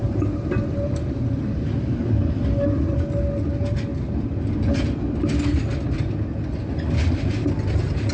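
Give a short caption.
Tram rolling slowly past close by, its wheels rumbling on the street track and growing louder as it nears.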